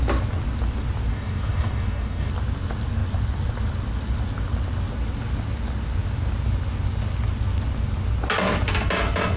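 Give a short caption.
Cooking oil sizzling steadily in a frying pan of chopped fresh coriander and ground spices.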